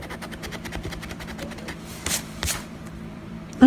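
A gold coin scratching the coating off a paper scratch-off lottery ticket: a quick run of short scrapes, then two louder strokes a little after halfway. A woman's voice starts just before the end.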